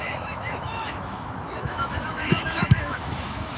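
Distant shouts and calls from players across an open soccer field, over steady outdoor air noise. There are two short thuds about two and a half and three seconds in.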